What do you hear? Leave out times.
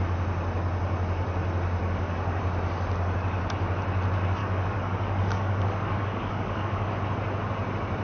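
Steady low mechanical hum under a constant rushing noise, outdoor industrial or roadway din.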